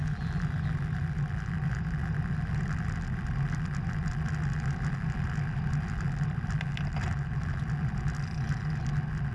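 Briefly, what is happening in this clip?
Steady wind rush and road rumble on a bicycle-mounted camera while riding along a road, with occasional sharp clicks and knocks.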